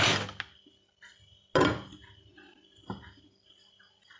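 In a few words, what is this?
pot and spoon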